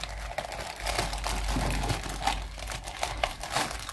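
Packaging crinkling and rustling in quick irregular crackles as items are handled and unpacked.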